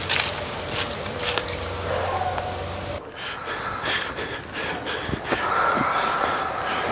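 Actors playing zombies breathing hard and snorting, with footsteps through dry leaves. The sound changes abruptly about three seconds in, and a drawn-out, voice-like groan is held near the end.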